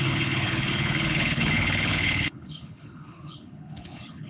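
A steady motor-like running noise that cuts off abruptly about two and a half seconds in, leaving faint outdoor background with a couple of short high chirps.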